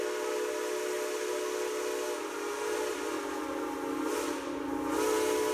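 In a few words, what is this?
steam locomotive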